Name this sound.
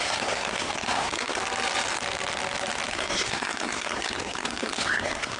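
rain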